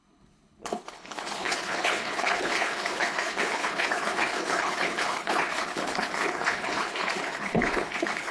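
Audience applauding, starting about half a second in after a short silence, with a single sharp knock near the end.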